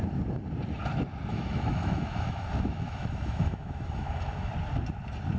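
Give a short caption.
Tatra dump truck's diesel engine running with a steady low rumble.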